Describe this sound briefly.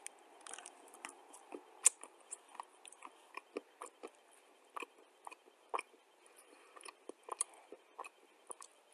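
A person biting and chewing chunks of dry clay close to the microphone: a steady run of short, sharp crunches and crackles.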